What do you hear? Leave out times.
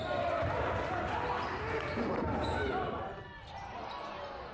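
A basketball dribbling on a hardwood gym floor.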